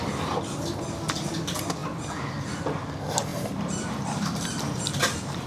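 Mouth sounds of people eating ice cream bars: scattered short, wet smacks and clicks of licking and biting, over a steady low background hum.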